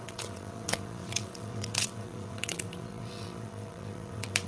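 Foil seasoning sachet being torn and handled: a few sharp crackles of the foil, over a steady low hum.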